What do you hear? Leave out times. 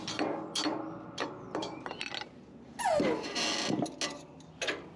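Metal clinks and knocks from a bottle jack and its steel handle, with a couple of squeaks that fall in pitch.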